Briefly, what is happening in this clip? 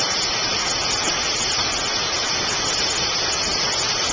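Truck-mounted hot-water extraction cleaner working tile and grout through a hard-floor wand.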